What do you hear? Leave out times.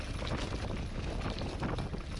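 Heavy wind buffeting the microphone, a steady low rumble, over scattered knocks and rattles from a bike rolling down a rough dirt trail.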